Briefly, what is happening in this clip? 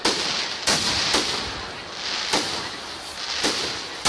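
Fireworks display: a rapid, irregular string of sharp bangs.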